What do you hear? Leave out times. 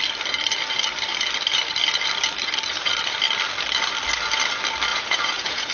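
Small yellow plastic DC gear motor running steadily, a high whine with a fine gear rattle, driving a toy road roller whose drink-can roller rolls over concrete.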